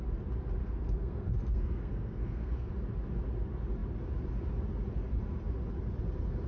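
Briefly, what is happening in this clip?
A car driving on a wet road, heard from inside the cabin: a steady low rumble of road and engine noise.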